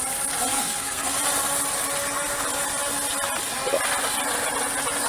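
Two small electric remote-control speedboats running across the water, their motors making a steady high whine over a low hum.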